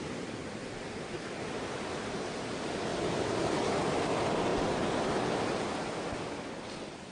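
Ocean waves and surf washing, a steady rush that swells to its loudest about halfway through and fades away near the end.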